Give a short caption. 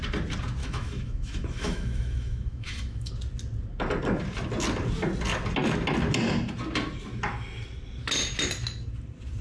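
Hand tools knocking, scraping and rubbing on metal fittings under the rear of a VW Bay Window bus as the engine is unbolted for removal. The knocks are irregular.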